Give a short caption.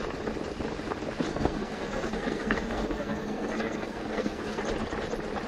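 Mountain bike riding over a rough trail.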